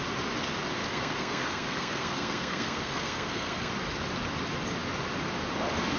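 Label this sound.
rain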